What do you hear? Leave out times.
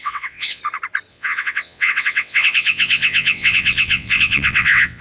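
White-rumped shama (murai batu) singing loudly in its fighting 'narung' mode, set off by a training recording: a varied run of whistled phrases and a long buzzy note.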